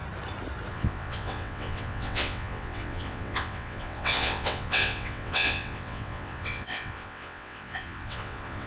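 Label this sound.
cutlery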